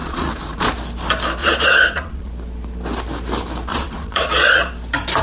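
Serrated bread knife sawing through the crust of a freshly baked egg-white baguette: two bouts of quick back-and-forth strokes, with a couple of sharp taps near the end.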